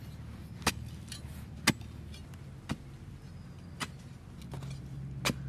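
An iron digging tool striking hard, dry soil about once a second, each blow a sharp, short strike, over a low steady hum.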